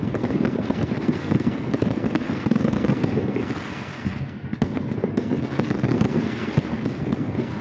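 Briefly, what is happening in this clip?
Aerial fireworks display firing continuously: a dense, unbroken run of loud bangs from shells and multi-shot batteries bursting overhead.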